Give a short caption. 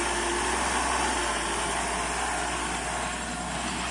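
Mini excavator's diesel engine running steadily under hydraulic load, its note shifting as the arm and bucket work.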